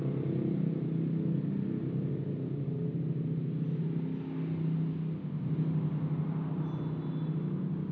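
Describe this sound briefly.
Suzuki Satria FU 150's single-cylinder four-stroke engine idling steadily and smoothly, freshly rebuilt.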